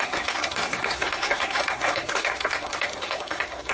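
A small group of people applauding by hand, the separate claps clearly distinct rather than blended into a roar.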